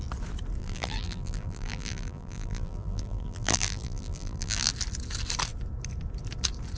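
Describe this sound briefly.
Wind rumbling on the microphone, with scattered crackles and clicks from hands handling a striped bass and unhooking a crankbait lure from its mouth.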